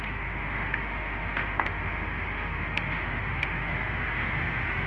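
Steady background noise, an even hiss and rumble with no rhythm, with a few faint clicks scattered through it.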